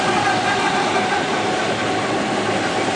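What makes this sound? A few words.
freight train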